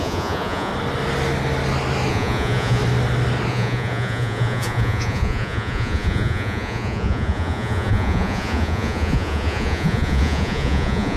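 A passing vehicle's engine: a steady low drone that sets in about half a second in and holds, with a slowly sweeping whoosh in the hiss above it.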